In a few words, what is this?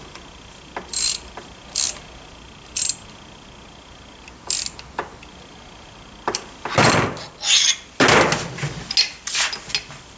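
engine parts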